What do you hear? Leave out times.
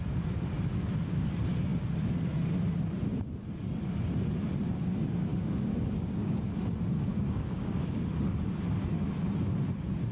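Truck driving along a road, heard from inside the cab: steady engine and road noise with wind buffeting the microphone.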